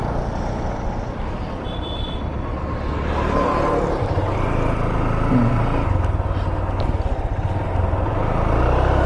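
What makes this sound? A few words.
motorcycle engine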